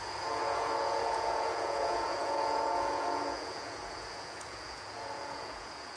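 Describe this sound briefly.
Receding Amtrak passenger train sounding its multi-chime air horn in separate blasts, in a long, long, short, long pattern like the grade-crossing signal, over a fading rumble of the train on the rails.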